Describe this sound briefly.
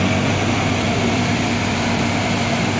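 A coach bus's diesel engine idling, a steady low hum.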